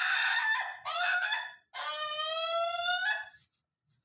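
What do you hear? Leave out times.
Ayam ketawa (Indonesian laughing chicken) rooster crowing: a few choppy, rough notes.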